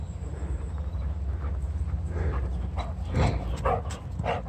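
Labrador retriever panting in quick breaths after a run, coming in about two seconds in and growing louder and closer, two or three breaths a second.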